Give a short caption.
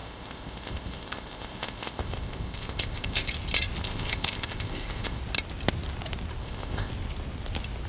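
Small wood campfire of dry twigs and branches crackling, with irregular sharp pops.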